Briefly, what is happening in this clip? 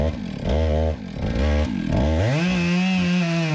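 Chainsaw fitted with a long bar, revved in several short blips.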